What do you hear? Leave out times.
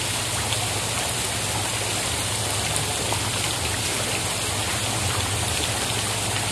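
Steady hiss of falling, splashing water.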